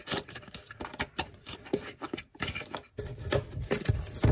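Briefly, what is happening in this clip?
A cardboard box with a clear plastic insert being opened and handled: irregular clicks, taps and crinkles of stiff plastic and card, with a couple of short pauses.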